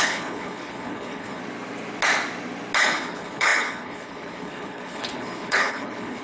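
Peacock mantis shrimp hammering a clam shell with its club-like raptorial appendages: six sharp cracks and one fainter one at uneven intervals, each dying away quickly.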